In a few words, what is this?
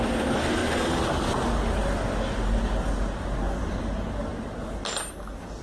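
metal hardware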